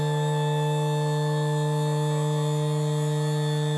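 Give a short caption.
Electric scissor-lift battery table's motor humming steadily as it raises a battery pack, one constant low hum with no starts or stops.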